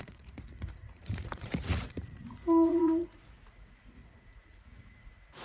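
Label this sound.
fabric tunnel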